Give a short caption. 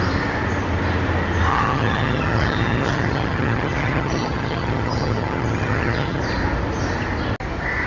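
House crows cawing repeatedly, with chirps from smaller birds around them.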